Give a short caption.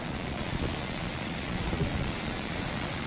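A waterfall and river rapids rushing, a loud, steady noise of falling and churning water.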